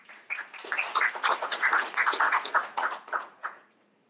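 A small audience applauding briefly: scattered clapping that starts about half a second in, fills out and dies away near the end.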